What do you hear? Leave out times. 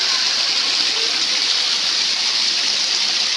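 Water pouring steadily from the spouts of a pool water-play structure and splashing into the pool below, a constant rushing sound.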